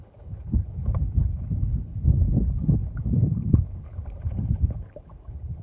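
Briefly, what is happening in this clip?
Gusting wind rumbling on the microphone, with water sloshing and splashing as a plastic bottle is dipped into a pool to fill it.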